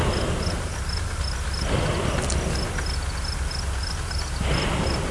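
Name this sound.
cricket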